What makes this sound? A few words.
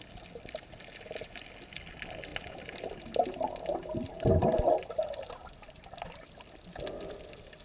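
water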